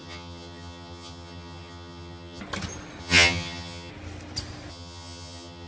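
L-sealer shrink-wrapping machine: a steady hum with light clicks and plastic film handling, then a loud clack from the sealing frame about three seconds in, followed by a low rumble for about a second and a half.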